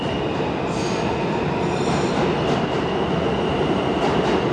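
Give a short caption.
R160 subway train pulling out of the station and accelerating.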